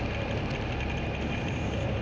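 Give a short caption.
Tractor and roadside mower running steadily under load: an even, heavy engine drone with a steady high-pitched whine over it.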